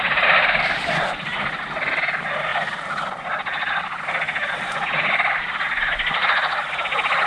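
Frogs croaking in a dense, continuous chorus of fast rattling calls, which stops abruptly near the end.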